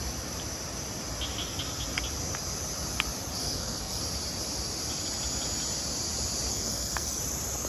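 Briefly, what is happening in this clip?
Insects chirring steadily in high-pitched bands.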